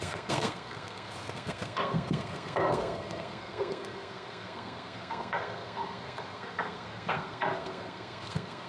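Irregular metal knocks and clanks as a finned cooler core is handled and fitted into an air compressor's sheet-metal housing, the loudest about two and a half seconds in with a short metallic ring. A steady hiss runs underneath.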